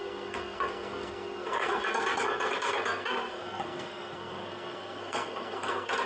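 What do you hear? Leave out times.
Wire whisk beating batter in a glass bowl.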